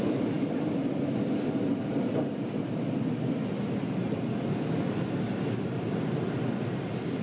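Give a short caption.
Automatic car wash drying blowers running: a loud, steady rush of air, muffled through the car's windows and body.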